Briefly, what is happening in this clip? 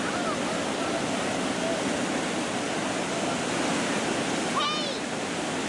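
Creek water pouring over a low weir into the pool below: a loud, steady rush that holds even throughout.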